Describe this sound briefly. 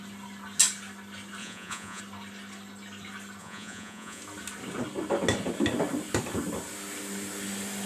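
Samsung WF80F5E0W4W front-loading washing machine mid-cycle, humming steadily for about half the time.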